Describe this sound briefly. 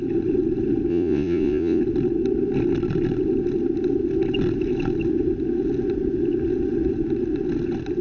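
Steady low rumble of wind and road noise picked up by a bicycle-mounted black box camera while riding.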